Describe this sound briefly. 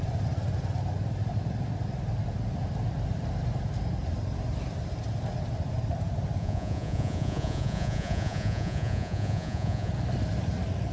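Steady vehicle noise: a continuous low rumble that holds at an even level throughout.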